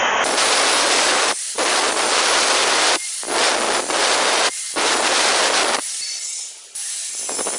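Angle grinder with a thin cut-off disc cutting through stainless steel round pipe: a loud, steady, hissing grind. The sound dips briefly about every second and a half and eases off for about a second near the end.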